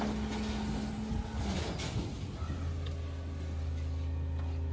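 Autocar WX front-loader garbage truck's diesel engine idling, then about two and a half seconds in stepping up to a steady, stronger drone at higher engine speed, as used to work the hydraulic fork arms. A couple of short knocks come early, from the steel dumpster being pushed into place.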